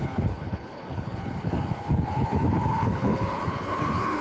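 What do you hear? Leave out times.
Sur-Ron X electric dirt bike's motor whining as it accelerates, the whine rising steadily in pitch with speed.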